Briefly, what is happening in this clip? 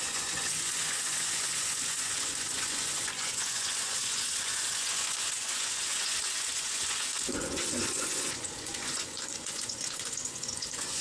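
Pork belly and a netted beef roast searing in a hot frying pan, a steady loud sizzle.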